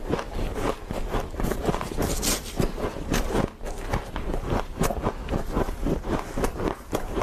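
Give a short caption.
Soft freezer frost being scraped up with a spoon and crunched and chewed, close to a clip-on microphone.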